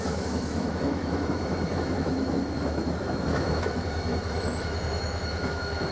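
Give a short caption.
Renfe class 333.3 diesel locomotive 333.342 running light on its own, its engine drone growing louder as it draws near, with a thin high wheel squeal on the track.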